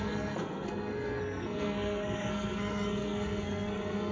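Diesel-engine-driven hydraulic briquetting press running with a steady mechanical drone. A higher tone joins the hum about two seconds in, and there is a sharp click about half a second in.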